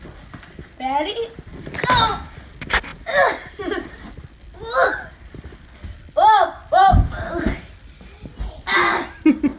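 Short bursts of voices, with two dull thumps a little past halfway, from a child and a heavy packed seabag going down onto a carpeted floor.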